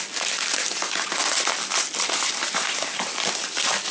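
Yellow padded bubble mailer being torn and opened by hand: a dense run of paper crinkling and rustling.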